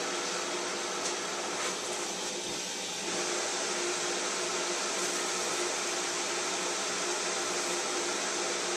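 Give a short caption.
Big shop vacuum running steadily at the nozzle, a constant rush of air with a steady motor whine.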